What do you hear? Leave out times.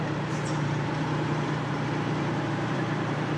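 Semi-truck diesel engine idling steadily.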